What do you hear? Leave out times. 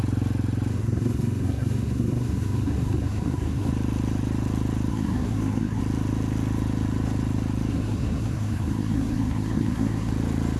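250cc Jinling ATV's single-cylinder engine running steadily under way.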